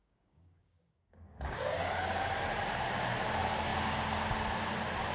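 Electric drill with a hole saw starts about a second in, its whine rising as it spins up, then runs steadily as the saw cuts into the wooden door around the lock cylinder hole.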